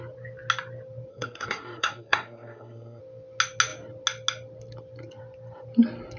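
Metal spoon clinking and scraping against a small glass bowl while stirring a thick mayonnaise-and-ketchup sauce, about a dozen sharp clicks at irregular intervals. A steady low hum runs underneath.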